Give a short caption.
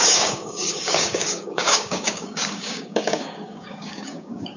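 Paper and cardstock of a handmade gift box being handled as its flaps and photo panels are opened and folded.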